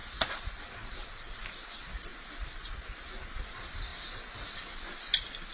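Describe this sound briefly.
Outdoor ambience: wind buffeting the microphone with a steady low rumble, scattered sharp clicks, and faint short bird chirps.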